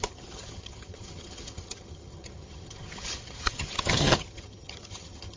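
Clear plastic bag crinkling and twigs and dry leaves rustling in a series of short crackles as gloved hands handle them. About three and a half seconds in, a loud crinkle sounds as the bag brushes close past the microphone.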